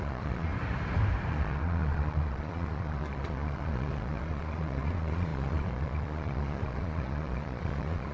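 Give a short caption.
Car driving slowly along a city street.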